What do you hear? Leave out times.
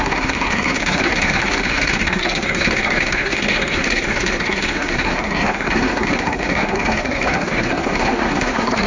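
Tractor engine running steadily, a continuous mechanical sound with no breaks.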